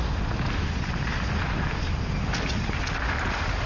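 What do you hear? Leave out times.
Wind buffeting a helmet-mounted camera's microphone as a mountain bike descends a dry dirt trail at speed, with the tyres rumbling over the ground. Sharp clatters from the bike rattling over rocks and bumps come every so often.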